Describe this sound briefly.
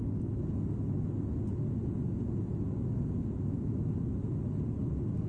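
Steady drone of a propeller airliner's engines and rushing air, heard from inside the cabin on the descent of final approach, with a faint steady high whine riding over the low rumble.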